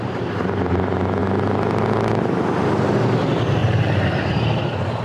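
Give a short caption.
Heavy trucks' diesel engines running loud as they drive past one after another, their pitch rising and falling with throttle and gear changes.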